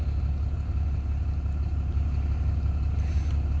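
Ram 2500 pickup's engine idling steadily, heard from inside the cab as an even low rumble.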